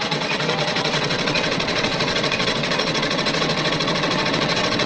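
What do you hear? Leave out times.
Domestic sewing machine stitching fabric at speed.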